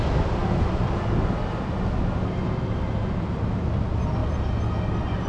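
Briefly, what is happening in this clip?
Steady, low rumble and hiss of wind buffeting a walking action camera's microphone outdoors.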